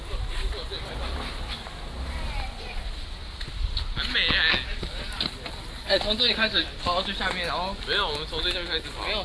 杉福生態區, Hsiao Liouciou Island - Abandoned military sites
walking in the Abandoned military sites
Liouciou Township, 肚仔坪路2號, 1 November 2014